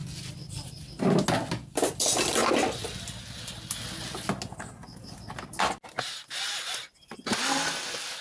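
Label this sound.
TV casing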